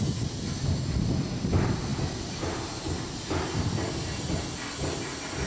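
Outdoor ambience: an irregular low rumble under a steady hiss, with a few soft thumps about one and a half, two and a half and three and a half seconds in.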